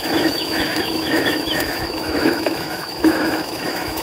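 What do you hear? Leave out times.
Mountain bike rolling along a paved lane.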